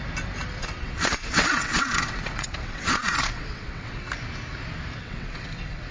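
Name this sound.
impact wrench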